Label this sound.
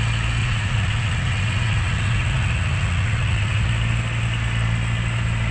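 engine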